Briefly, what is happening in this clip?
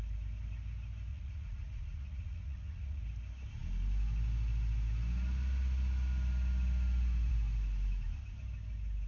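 Volvo 940 turbo's four-cylinder petrol engine running, heard from inside the cabin.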